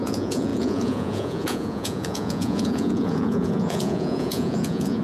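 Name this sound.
balls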